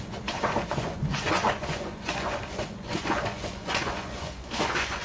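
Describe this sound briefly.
Pages of a paperback book being flipped and thumbed through, a run of quick papery rustles and flicks.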